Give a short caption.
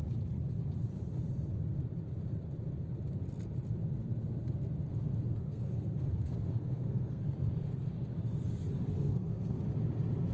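Car driving, heard from inside the cabin: a steady low rumble of engine and road noise.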